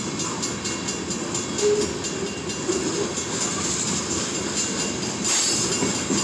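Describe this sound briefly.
Freight cars of a manifest train rolling past close by: a steady loud rumble and clatter of steel wheels on the rails, with a high steady hiss from the wheels.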